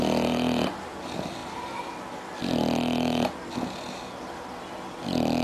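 English bulldog snoring in its sleep: three snores, each under a second long, about two and a half seconds apart, much louder than the breathing between them.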